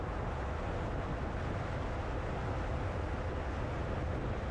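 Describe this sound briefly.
Ferrari California's 4.3-litre V8 cruising steadily at highway speed: a constant low drone with an even hum, mixed with tyre and wind noise.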